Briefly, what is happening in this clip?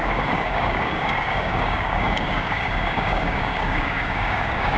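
Steady rolling noise of an electric mountain bike riding along a packed snow trail, with a faint, thin, steady whine above it.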